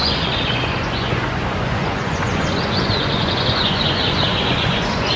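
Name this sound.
birds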